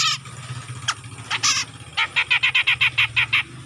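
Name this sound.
bulbul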